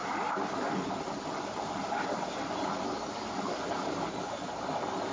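Steady rush of running water in a beaver pool, with faint voices in the background.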